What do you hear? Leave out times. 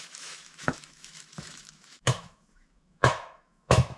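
Irregular bursts of rustling, tearing handling noise.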